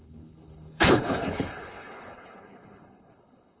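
A single rifle shot from a Forbes 24B .30-06, fired about a second in, its report echoing and dying away over about two seconds. It is the third shot of a group.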